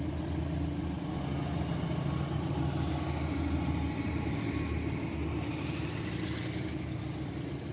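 Diesel-electric locomotive hauling a passenger train past close by: its engine running loudest about three and a half seconds in as it passes, then the steady rumble and hiss of the coaches' wheels running over the rails.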